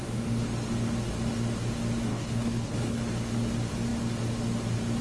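Steady low electrical hum with an even faint hiss underneath, the upper part of the hum wavering on and off.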